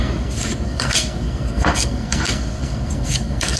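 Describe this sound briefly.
Pokémon trading cards being handled.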